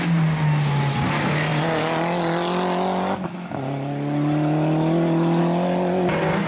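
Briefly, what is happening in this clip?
Rally car engine accelerating hard, its pitch climbing.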